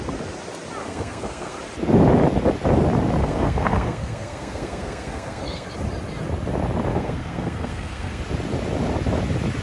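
Ocean surf breaking and washing up the shore, with wind buffeting the microphone. It gets much louder about a quarter of the way in and is loudest for the next couple of seconds.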